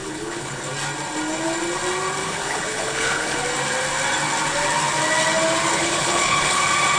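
Vintage 24-inch Robinson bandsaw starting up: the motor and wheels spin up to speed with a whine that rises in pitch and grows steadily louder, then settles into a steady run. The sound is called an awesome sound, not as loud as you would think.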